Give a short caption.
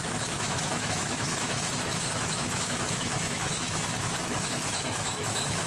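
Two speed bags being punched rapidly, each bag rebounding off its round wooden platform in a fast, continuous drumming rattle.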